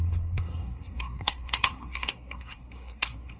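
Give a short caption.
Sharp plastic clicks and taps from a just-assembled snap-together Gengar model kit figure being handled and posed.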